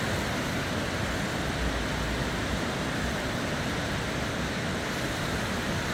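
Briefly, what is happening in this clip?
Steady rushing of the flood-swollen Neckar river, fast turbulent floodwater.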